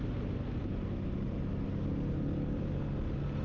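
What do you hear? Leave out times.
BMW R1250GS boxer-twin engine running through an SC Project SC1-R GT aftermarket exhaust while riding.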